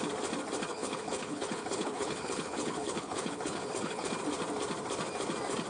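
Poha-making machine running, its rotating arm and pounder churning rice grain around the pan with a fast, steady clattering rattle.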